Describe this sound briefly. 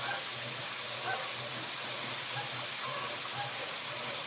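Chopped tomato, onion, bell pepper and garlic sizzling steadily in hot oil in an aluminium pot. A metal spoon stirs and scrapes through them, with sharp clicks where it knocks against the pot now and then.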